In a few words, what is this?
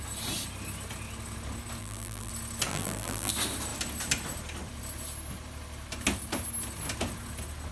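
garbage truck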